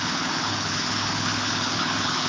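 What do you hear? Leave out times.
Heavy diesel logging truck engine running steadily at a low, even pitch, growing a little louder over the stretch.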